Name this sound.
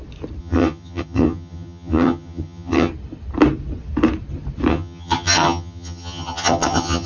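chewing chalk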